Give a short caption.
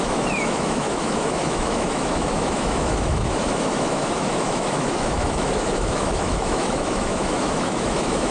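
Rocky mountain stream rushing over boulders in white-water rapids, a steady, unbroken rush of water.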